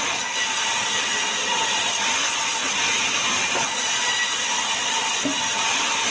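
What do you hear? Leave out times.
Large sawmill band saw running and cutting lengthwise through a log fed along its steel table: a steady, loud sawing noise with a constant hum underneath.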